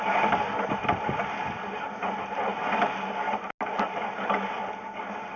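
Sewer inspection camera's push cable being pulled back out of the line: a steady clattering, scraping noise with many small clicks.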